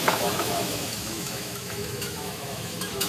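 Food sizzling on a hibachi flat-top griddle, a steady hiss with a few sharp clicks over it.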